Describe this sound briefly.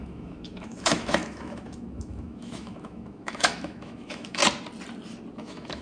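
Unpacking a cardboard box.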